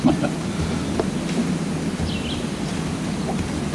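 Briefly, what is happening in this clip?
Small clicks and taps of hands working a hook out of a largemouth bass's mouth.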